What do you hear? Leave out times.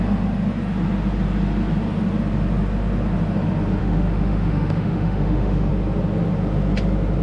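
Laser cutter running with its BOFA fume extraction unit.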